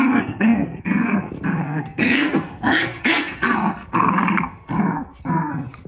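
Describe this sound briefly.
Puppies growling and yipping in a play-fight.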